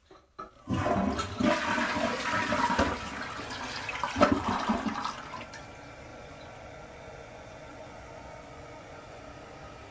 30 seconds of a toilet flushing and filling it's tank
bathroom, flush, household, toilet